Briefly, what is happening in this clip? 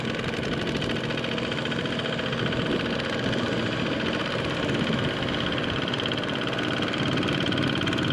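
Kubota two-wheel walking tractor's single-cylinder diesel engine running under load as it hauls a loaded trailer through the mud, with the diesel of a Kubota M6040 tractor running close behind it while it pushes.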